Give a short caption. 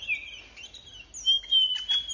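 Caged bulbul singing repeated short, chirpy whistled phrases.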